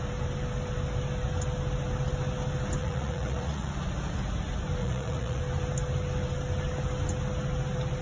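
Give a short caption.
Steady in-cabin noise of a car driving on a rain-soaked highway: tyre hiss on the wet road over a low engine and road drone.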